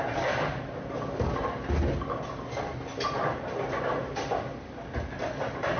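Bowling pins and pinsetter machinery clattering, a string of knocks with one heavy thud about two seconds in.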